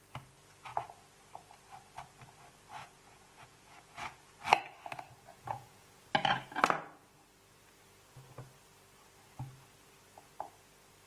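Kitchen knife cutting through a raw green apple on a wooden cutting board: a run of short crunches and taps, loudest around the middle, then a few scattered taps near the end.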